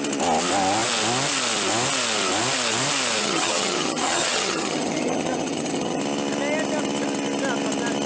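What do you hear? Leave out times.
Chinese 62cc clone chainsaw's two-stroke engine running just after a cold start. It idles steadily.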